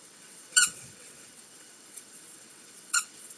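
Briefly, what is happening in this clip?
Squeaker in a plush toy gorilla giving three short, high squeaks as a puppy bites and chews it, the first a quick double squeak.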